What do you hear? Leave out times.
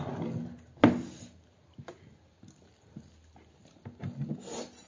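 Close-up eating sounds of rice and chicken gravy eaten by hand: chewing and mouth noises in short bursts.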